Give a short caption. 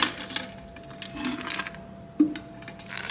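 Metal ice scoop digging and rattling through ice cubes in a stainless steel bowl.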